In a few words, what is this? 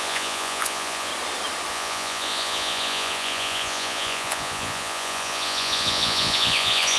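bird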